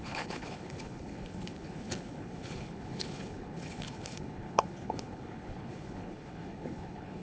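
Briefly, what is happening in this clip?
Dry wood shavings being scraped and pulled apart by hand on split wood, in short scratchy spells, with a few sharp clicks.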